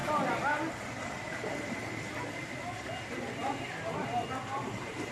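Distant voices of several people talking over a steady outdoor background noise, after a brief dropout of silence at the very start.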